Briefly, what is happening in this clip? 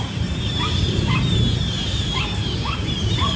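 Outdoor animal calls.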